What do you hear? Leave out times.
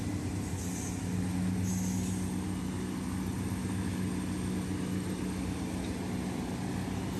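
Diesel passenger train standing at a station platform with its engines running, a steady low hum. After a break, an SRT QSY diesel-electric locomotive pulls a train in, its rumble growing louder.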